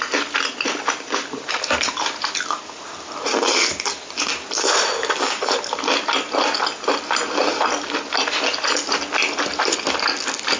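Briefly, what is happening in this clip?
Close-miked chewing and biting of stir-fried kimchi, pork belly and seaweed rice balls: a dense run of small mouth clicks, with a few louder bursts.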